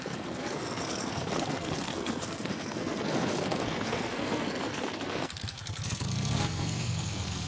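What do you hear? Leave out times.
Harley-Davidson Knucklehead V-twin chopper engine, breathing through open twin carburettors, running loud.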